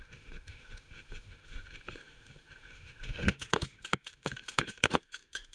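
Paintball markers firing: a quick run of about a dozen sharp cracks, irregularly spaced, starting about halfway through and lasting under two seconds, after a stretch of low rumbling movement noise.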